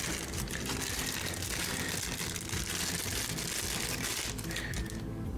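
Thin clear plastic bag crinkling as a coiled cable is pulled out of it, an irregular crackle with a few louder rustles in the middle.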